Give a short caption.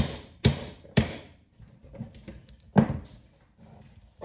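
Framing hammer striking a steel drift set in the eye of an old hammer head held in a bench vise, driving out the broken-off wooden handle stub.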